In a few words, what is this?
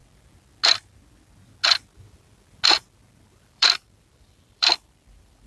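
clock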